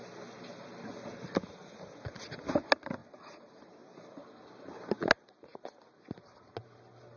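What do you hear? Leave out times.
Steady aquarium water noise broken by several sharp clicks and knocks.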